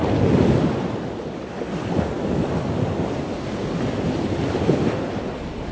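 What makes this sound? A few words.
sea waves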